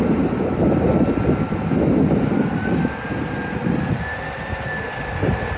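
Caterpillar 12M motor grader's diesel engine running, with an uneven low rumble and a thin whine that rises in pitch about two and a half seconds in and then holds steady.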